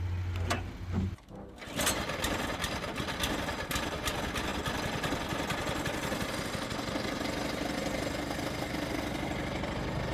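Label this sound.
engine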